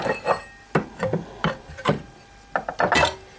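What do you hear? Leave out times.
Metal parts of an aluminium test piece and pull-test rig being handled and fitted into a bench vise: a run of small knocks and clicks.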